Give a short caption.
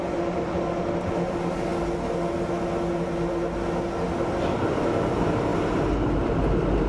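A Rhaetian Railway metre-gauge electric train running steadily along the track, heard from the front of the train, with a steady hum over the running noise.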